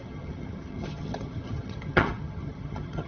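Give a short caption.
A mailing envelope being handled and opened by hand.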